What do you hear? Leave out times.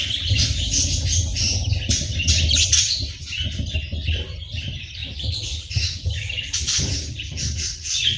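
Budgerigars chirping in a near-continuous high chatter, broken by a few short pauses, over a low rumble.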